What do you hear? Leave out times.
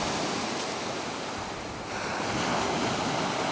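Storm surf breaking on a pebble beach.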